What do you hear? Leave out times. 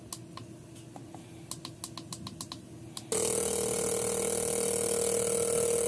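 Fuel injector from a Nissan MR18 engine on a bench tester: a few sharp clicks and a run of light clicks as the glass catch tube is set in place and the tester is worked.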